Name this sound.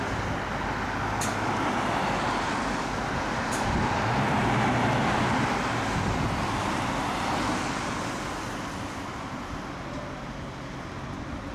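road traffic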